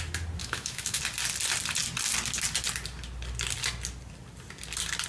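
Clear plastic treat bag crinkling as it is handled and slipped over a cake pop: a run of irregular small crackles.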